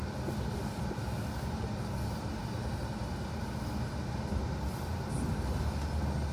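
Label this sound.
truck engine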